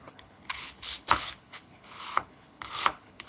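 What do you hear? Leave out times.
Knife chopping on a cutting board.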